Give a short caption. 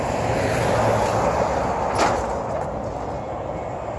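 Road traffic: a steady rush of passing vehicles that swells and eases off.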